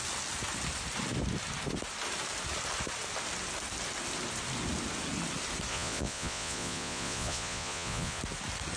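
Very heavy rain pouring down steadily. A few sharp knocks of drips or splashes stand out, the loudest about six seconds in.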